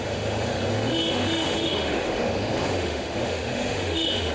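Honda Africa Twin XRV750's V-twin engine running at low speed amid city traffic, a steady low drone. Short high-pitched tones sound about a second in and again near the end.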